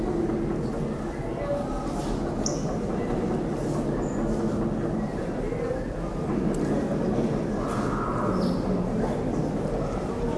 Düsseldorf, Grabbeplatz, Kunstsammlung NRW, ground floor - düsseldorf, grabbeplatz, ground floor
sound of a video documentation about a fluxus happening during the beuys exhibition -parallel people talking and walking
soundmap d - social ambiences, art spaces and topographic field recordings